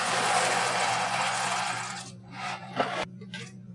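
Dry mini penne pouring from its cardboard box into a pot of boiling water, a steady rushing rattle that stops a little over two seconds in. A couple of light knocks follow, with a low hum underneath throughout.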